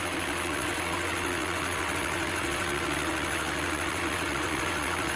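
Homemade Arduino-controlled CNC lathe running steadily on an automatic turning pass, its motor and spindle giving a constant hum with a thin high whine over the noise of the tool taking a very shallow cut on a spinning metal bar.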